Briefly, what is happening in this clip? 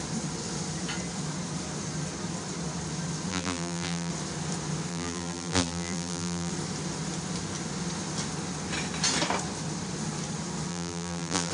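Steady sizzling of food frying, with occasional sharp clinks of cookware and utensils.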